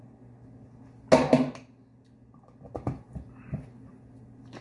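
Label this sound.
hands rubbing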